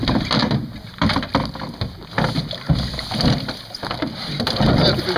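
Hollow knocks and scrapes of a canoe as a man climbs aboard at a rocky shore and pushes off: the hull bumping and grinding on rocks and the paddle clunking against the boat, irregular, about one or two knocks a second.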